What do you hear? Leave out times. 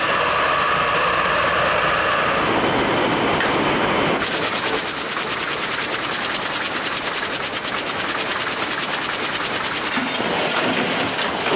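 Textile factory machines running.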